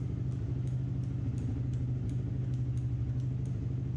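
Yamaha R15 v2's single-cylinder engine idling steadily, with a light regular tick about three times a second.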